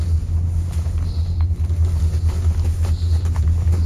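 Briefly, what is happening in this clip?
Gondola cabin travelling on the haul rope, heard from inside the cabin as a steady low rumble.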